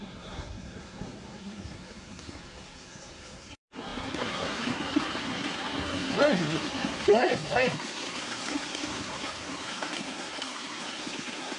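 Spring water running steadily over rocks, starting about a third of the way in. A few short rising-and-falling voice sounds come over it in the middle.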